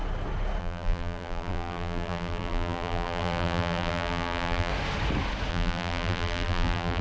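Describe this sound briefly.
Jeep engine running steadily while driving a rough, unpaved road, heard from inside the cab, with a constant low rumble and road noise from the tyres and body.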